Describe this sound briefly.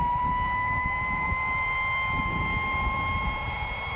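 A jet turbine engine on a jet-powered buggy spooling up: a whine climbs steadily in pitch and does not level off, over a heavy low rush of noise.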